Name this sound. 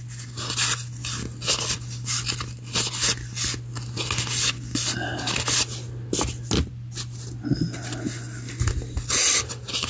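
card pack wrapper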